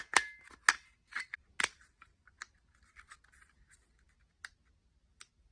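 Hard plastic clicks and taps from handling the reassembled ColdHeat cordless soldering iron's clamshell housing: several sharp clicks in the first two seconds, then a few faint ones.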